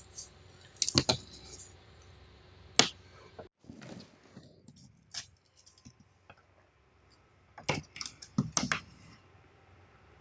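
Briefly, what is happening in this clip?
Cat moving about inside a cardboard box: scattered sharp knocks, taps and scratches on the cardboard, irregular.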